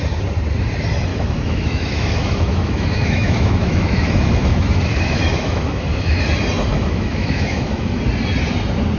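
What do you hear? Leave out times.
Freight train of double-stack intermodal container cars rolling past close by.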